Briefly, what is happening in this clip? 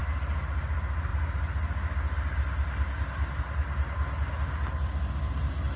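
Norfolk Southern diesel locomotives, led by a GE C44-9W, rumbling past with a deep, throbbing engine drone that grows louder as they draw near.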